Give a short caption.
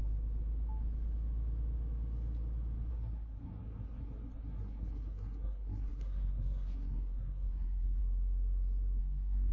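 Heavy truck's diesel engine heard from inside the cab, a deep, loud, steady rumble.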